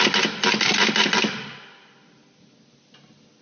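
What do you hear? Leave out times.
Electromechanical clatter inside a Gottlieb Gypsy Queen pinball machine.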